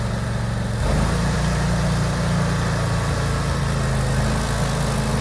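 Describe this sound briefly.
Petrol stump grinder's engine running hard while its cutting wheel grinds into a goat willow stump, a steady engine tone under rough chipping noise.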